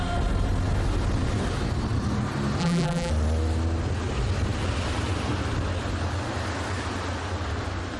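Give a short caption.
Car engine and street traffic.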